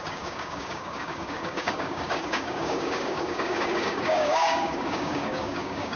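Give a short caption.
Small narrow-gauge steam locomotive running along the line.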